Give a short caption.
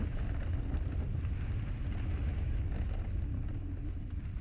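Mountain bike riding a dirt trail: wind rumbling on the microphone, with a steady rush of tyre noise and scattered knocks and rattles from the bike over rough ground.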